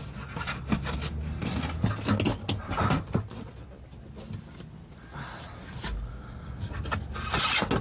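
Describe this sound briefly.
A hand scraping and knocking a thin metal piece back into place behind an RV absorption refrigerator's cooling fins: rustling and scraping, broken by sharp knocks.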